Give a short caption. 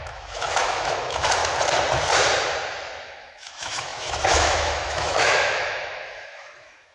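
Karate gi snapping sharply with fast punches and strikes during a kata, along with thuds of bare feet on the mats. The snaps come in quick clusters of two or three, each ringing on in a large hall's echo.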